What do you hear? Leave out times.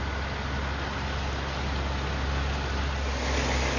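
A large engine running steadily with a deep, even drone and a slight regular pulse.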